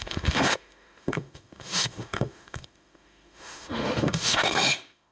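Handling noise of a phone being moved and propped in place: irregular rustling scrapes and light knocks, building up about four seconds in and cutting off suddenly about a second later.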